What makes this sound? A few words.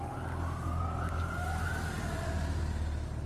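siren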